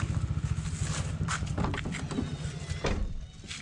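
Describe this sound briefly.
Motorcycle engine running as it rides along.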